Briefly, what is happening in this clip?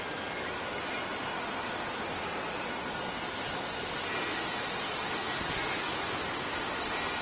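Steady rush of river water flowing through rapids below the bridge.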